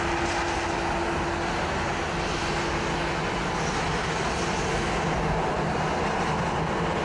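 Jet airliner engine noise at an airport: a steady rush with a low hum that drops away about halfway through.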